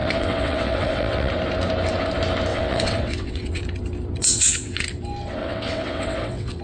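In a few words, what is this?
clicker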